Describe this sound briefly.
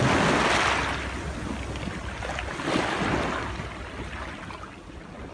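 Small waves washing in over a stony shore.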